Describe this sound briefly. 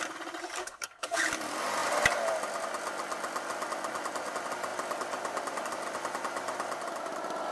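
Small 63cc portable generator engine being pull-started with the choke on after a month unused with its carburettor drained: several quick rope pulls.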